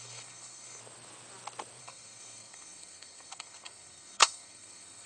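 Vector Arms Uzi 9mm carbine being handled: a few light clicks, then one sharp metallic clack from its action about three-quarters of the way in.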